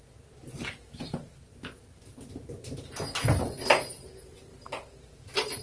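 Kittens scampering and tussling on a hard floor: light patters and scuffs of paws, with a couple of louder thumps about halfway through.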